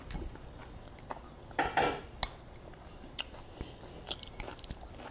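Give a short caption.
Close-up eating sounds: a person chewing and biting food, with irregular sharp clicks and clinks of chopsticks against a rice bowl and plates.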